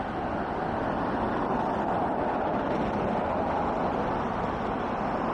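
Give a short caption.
Road traffic on a wide city street: cars passing steadily.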